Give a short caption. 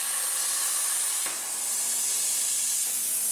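Hypertherm Powermax1250 plasma torch on a CNC plasma table cutting stainless steel sheet: a loud, steady hiss of the arc and its air jet, with a few brief breaks.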